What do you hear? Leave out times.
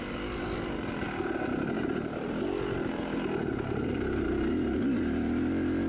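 Yamaha YZ two-stroke dirt bike engine under way on a trail, the revs rising and falling again and again as the throttle is worked on and off.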